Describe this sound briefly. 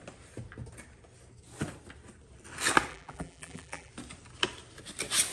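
Cardboard packaging being handled.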